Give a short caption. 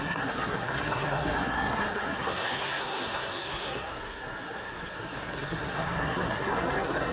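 Scuba diver breathing underwater through a regulator.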